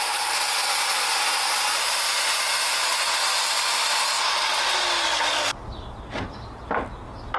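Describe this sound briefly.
Power saw cutting through wood.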